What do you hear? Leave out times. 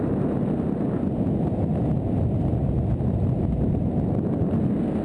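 Wind from the paraglider's airspeed buffeting the action camera's microphone: a loud, steady low rumble.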